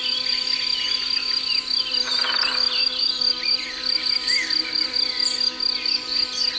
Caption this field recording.
Lac de Morgnieu, montage sonore, Tascam DAP-1 Micro Télingua, Samplitude 5.1